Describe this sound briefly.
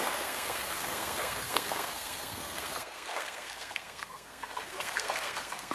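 Coloured pencil scratching on paper in repeated strokes.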